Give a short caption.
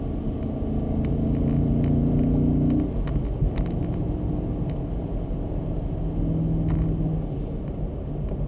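BMW Z8's V8 engine pulling the car along, heard from inside the cabin.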